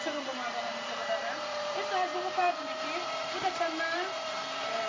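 Geepas electric meat grinder running steadily with an even motor hum while it grinds walnut filling through its mincing plate.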